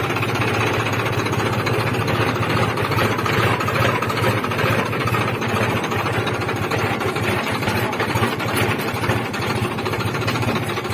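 Farmtrac tractor's diesel engine running steadily while driving, heard from the driver's seat close to its upright exhaust.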